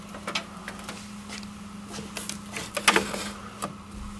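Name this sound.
machine door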